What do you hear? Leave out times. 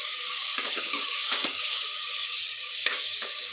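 Onions, garlic, dried red chillies and curry leaves sizzling in hot oil in a pressure cooker, with a metal spoon stirring and scraping against the pot in frequent clicks.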